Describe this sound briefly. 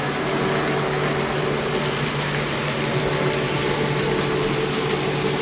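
Model train, a RENFE 333 diesel locomotive model hauling class 16200 coaches, running on a layout.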